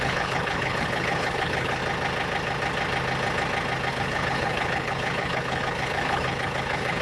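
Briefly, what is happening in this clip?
An engine idling steadily.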